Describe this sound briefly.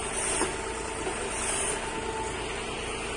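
Tractor diesel engine running steadily while powering a tractor-mounted backhoe digging.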